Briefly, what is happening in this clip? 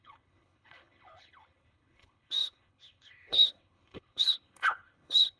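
Caged teetar (francolin) calling.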